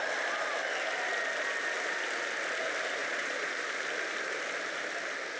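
Large arena audience applauding and laughing in one steady wash of clapping that eases slightly toward the end.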